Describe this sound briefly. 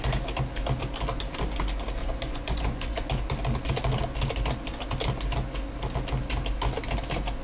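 Computer keyboard typing: a continuous, uneven run of quick keystroke clicks as a sentence is typed out.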